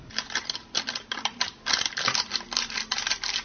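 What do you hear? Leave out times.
Instant cup ramen being made.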